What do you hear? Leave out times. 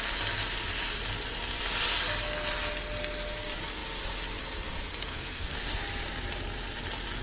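Beef steak searing in a hot frying pan, a steady sizzle.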